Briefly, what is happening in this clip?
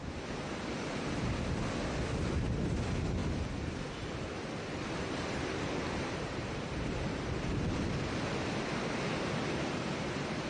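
Gale-force cyclone wind with heavy rain.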